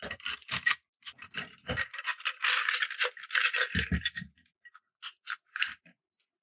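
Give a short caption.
Wooden coloured pencils rattling and clattering against each other and a ceramic pencil cup as a handful is pulled out and set down.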